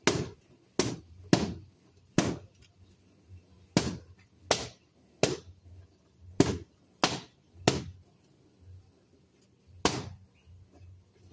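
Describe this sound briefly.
Party balloons being popped one after another.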